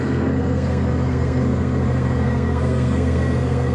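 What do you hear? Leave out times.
Excavator's diesel engine and hydraulics running steadily at working speed under load, heard from on the machine.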